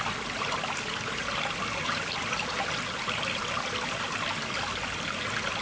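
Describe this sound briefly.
Running water trickling steadily, an even splashing hiss without pauses.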